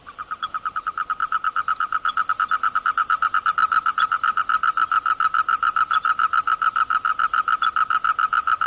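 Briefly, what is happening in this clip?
A frog's long, fast, evenly pulsed trill.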